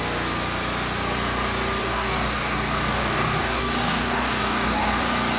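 A steady mechanical drone of a motor or small engine running without a break, growing slightly louder toward the end.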